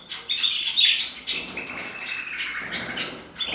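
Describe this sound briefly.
Canaries singing.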